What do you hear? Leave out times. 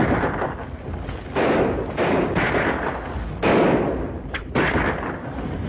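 Gunfire.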